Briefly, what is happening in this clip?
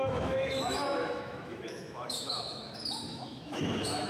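A basketball bouncing on a hardwood gym floor amid players' voices and shouts that echo around a large gym.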